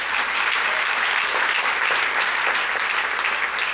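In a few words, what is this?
applause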